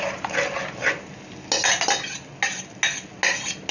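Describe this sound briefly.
Metal spatula scraping beaten egg out of a steel bowl and stirring it into masala in a metal pan, with repeated scraping strokes.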